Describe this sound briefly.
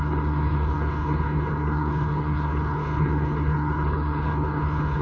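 Steady cabin drone of an Airbus A321's CFM56 turbofan engines, heard from a window seat: a deep hum with several high steady tones over it.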